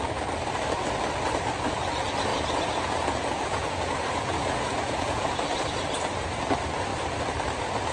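Steady road noise heard from inside a moving car, its tyres running on wet pavement.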